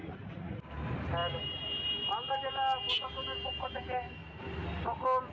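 A man's voice calling out through a handheld megaphone over steady street traffic, with a thin high whine under it for about two seconds early on.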